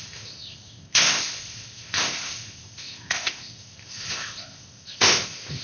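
Brisk strokes through grass and leafy growth while weeds are cleared by hand. Each stroke is a sharp swish that rustles away, about five of them roughly a second apart, with the loudest near the end.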